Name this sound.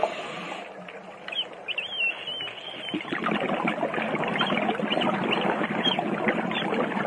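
animals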